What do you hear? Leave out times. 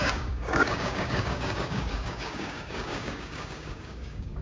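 Straightedge board being drawn back and forth across wet concrete to screed it level.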